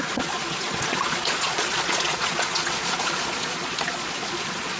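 Creek water sloshing and trickling as a plastic gold pan of gravel is swirled and dipped in the stream, with many small splashes that fade out after about three seconds. Two sharp knocks come right at the start.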